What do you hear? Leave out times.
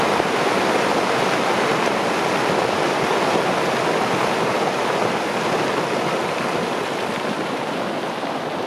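Large rockslide pouring down a mountain slope.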